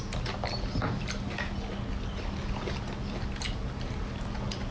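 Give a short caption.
Baby macaque eating longan fruit.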